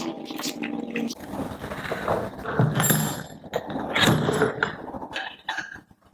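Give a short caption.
Hand tools at work on a diesel engine's timing-belt tensioner.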